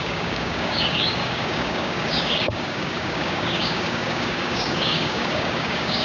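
Shallow stream water running over rocks, a steady rushing hiss, with short high bird chirps about once a second and a single sharp click a little before halfway.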